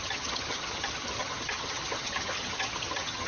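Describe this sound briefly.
Rain falling steadily, with many sharp drops tapping close by.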